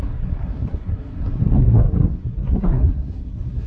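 Wind buffeting the microphone as a low rumble, swelling louder twice around the middle.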